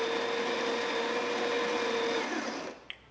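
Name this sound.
espresso machine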